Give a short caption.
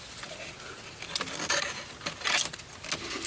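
A thin cane lashing strip worked around a bamboo-slat cage frame: irregular sharp clicks and clacks of cane and bamboo knocking together, with scraping and rustling as the strip is drawn through the slats.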